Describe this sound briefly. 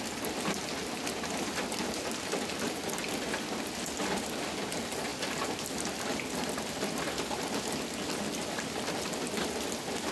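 Steady rain falling, a dense even patter made of many small drop hits.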